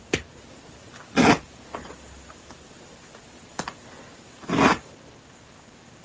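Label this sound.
seam ripper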